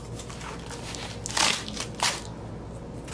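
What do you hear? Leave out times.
Cardboard record mailer being torn open and handled: low crackling of cardboard.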